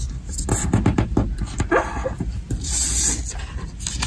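Sheet of origami colour paper being creased and handled on a tabletop: soft quick taps and rubs about a second in, a brief squeak near the middle, and a paper rustle around three seconds in as the fold is opened out.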